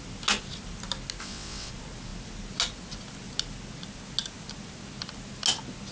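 Hobby knife blade pressed through a thin vacuum-formed plastic sheet on a cutting mat, giving three sharp, well-spaced clicks, the last the loudest, with fainter ticks between.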